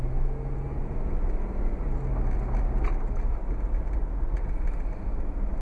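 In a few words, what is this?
car engine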